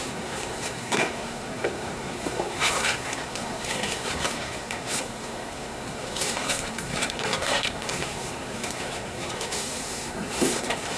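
A comic book being handled and slid out of its black sleeve: rustling and crinkling of paper and sleeve in several short bouts, with one sharp tap about half a second in.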